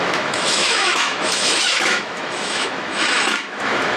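Makita 18V cordless driver running in several short bursts as it drives hinge screws into a wooden cabinet door, with a sharp click as a screw seats.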